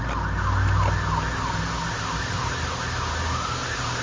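Emergency-vehicle siren, first in a fast repeating yelp, then switching to a slow rising wail about three seconds in. A low hum runs underneath in the first couple of seconds.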